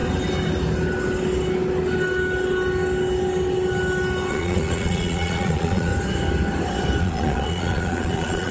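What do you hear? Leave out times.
CNC router spindle running steadily while surfacing its spoilboard table, the cutter skimming the board with dust extraction running. It makes a steady machine noise with a constant hum-like tone and higher tones that come and go.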